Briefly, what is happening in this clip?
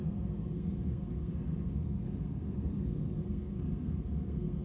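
Steady low rumble of an Airbus A321 cabin on the ground after landing, the plane taxiing with its engines at idle, with a steady hum and a few faint ticks and rattles.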